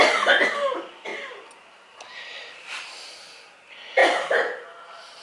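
A person coughs twice, once just after the start and again about three and a half seconds in.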